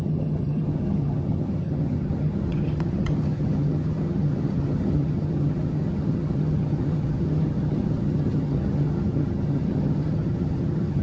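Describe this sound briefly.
Steady cabin noise of an Airbus A330-300 in its climb after takeoff: an even, low rumble of engines and airflow heard from inside the cabin.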